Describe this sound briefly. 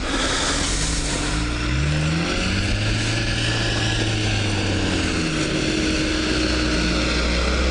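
Renault Duster's engine running as the SUV drives up a grassy slope and pulls up close.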